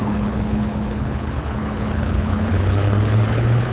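Street traffic: a double-decker bus and cars passing, with a steady low engine hum over road noise.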